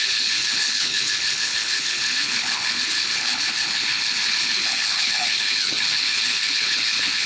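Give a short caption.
K'NEX roller coaster's motorized chain lift running.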